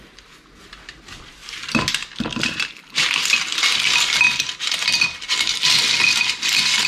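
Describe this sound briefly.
Steamed cockles tipped from a pan into a china bowl.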